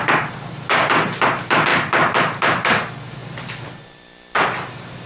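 Chalk writing on a blackboard: a quick run of about ten short, sharp chalk strokes and taps over the first three seconds, then a pause and one more stroke about four and a half seconds in.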